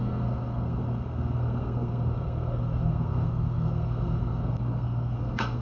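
A steady low background hum with faint handling noise, and one sharp click about five seconds in.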